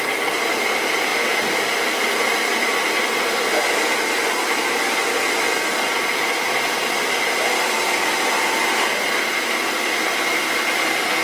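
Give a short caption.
Mikron WF 21 D tool milling machine running, a steady mechanical hum and whine of its motor and gearing while the table moves on its power feed.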